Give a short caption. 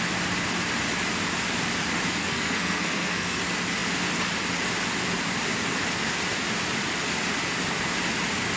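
Continuous vegetable blanching and cooling machine running: a steady rush of churning, bubbling water in its tank, with a steady machine hum under it.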